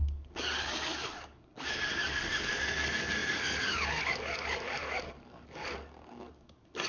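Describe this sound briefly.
PRIMERO DDR-70AZA drill driver in drill mode boring a 15 mm hole into wood.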